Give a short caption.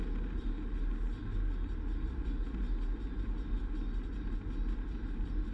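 Steady low rumble of road and engine noise from an Astra GTC being driven, heard from inside the car.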